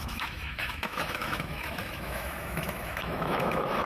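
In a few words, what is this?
skateboard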